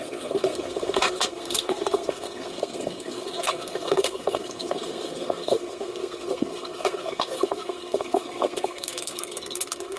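Hands kneading soft, sticky bread dough on a countertop: irregular soft slaps, taps and sticky pulls, a few louder ones about a second in and around four seconds in. A steady faint hum runs underneath.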